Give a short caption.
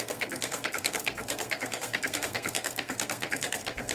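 Meccano-built twin-cylinder Stirling engine running, with a rapid, steady clicking. The clicks are its displacers landing at each end of their travel, which the builder does on purpose for maximum performance.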